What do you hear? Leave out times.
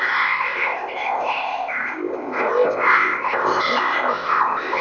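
Several young children talking at once, their high voices overlapping in a continuous busy chatter.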